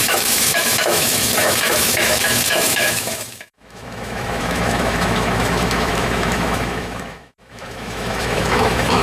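Sliced onions sizzling in oil in a nonstick pan, stirred with a wooden spatula that taps and scrapes the pan many times. After a brief cut, a steadier, quieter hiss of the pot of chicken in coconut milk simmering, broken by another short cut.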